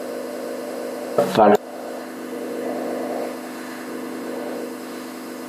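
Steady electrical hum on the recording, with a short burst of the narrator's voice about one and a half seconds in.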